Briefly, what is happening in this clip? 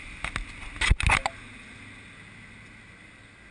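Handling noise from the GoPro camera as it is moved toward the tyre.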